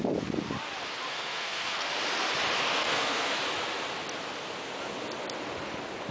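Small sea waves breaking and washing up a sandy beach, the surf swelling to a peak about two and a half seconds in and then easing off. A brief loud vocal sound comes just before the surf builds.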